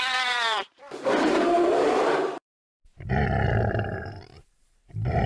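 Four animal calls in a row: a short pitched cry that wavers at the start, then three roars, the last two deeper and louder at the bottom, like big-cat roars.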